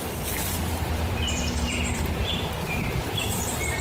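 Small birds chirping: a string of short, high chirps about two a second, starting about one and a half seconds in, over a low steady rumble.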